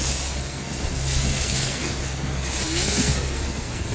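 Speedboat under way on choppy water: a steady low engine drone under rushing wind and water noise that swells every second or so as the hull rides the waves.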